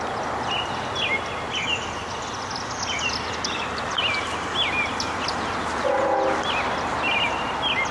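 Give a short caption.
Freight train rolling by with a steady rumble and wheel noise.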